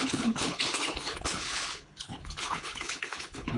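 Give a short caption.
Close-miked noisy eating: wet chewing and lip smacking. A run of small clicks comes first.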